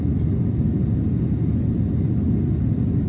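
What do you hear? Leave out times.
Steady low rumble inside the cabin of a Boeing 737-700 in flight, heard from a window seat over the wing: its CFM56 jet engines and the rush of air past the fuselage.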